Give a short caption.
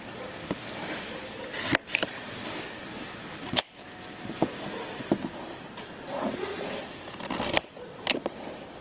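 Kitchen knife cutting raw beets and a white root vegetable on a wooden cutting board: irregular short knife strokes and taps of the blade against the board, with pieces being handled in between.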